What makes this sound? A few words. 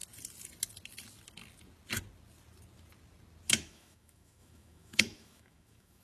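slime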